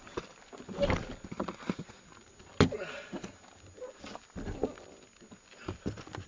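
Footsteps on a wet, muddy trail: an uneven run of heavy steps and thuds, with a sharper knock about two and a half seconds in.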